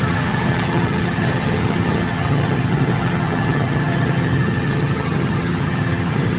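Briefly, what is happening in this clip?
Heavy diesel engines of a SANY paver and a 25-ton dump truck running steadily at work, a constant low drone with a few light clicks as the truck tips crushed-stone base course into the paver's hopper.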